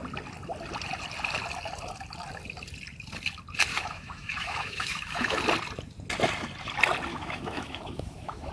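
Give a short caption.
Shallow muddy water sloshing and splashing as a woven bamboo basket is pushed through it and lifted, with water trickling back out through the weave. The splashes come irregularly, with louder surges here and there.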